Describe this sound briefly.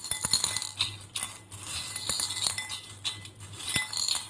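Water beads and small plastic beads clicking and clinking against a glass bowl as fingers work through glossy slime.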